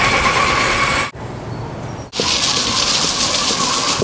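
Small electric four-wheel-drive robot platform driving, its drive motors whining steadily over rolling and outdoor noise. The sound changes abruptly twice as clips cut, with a quieter stretch in the middle.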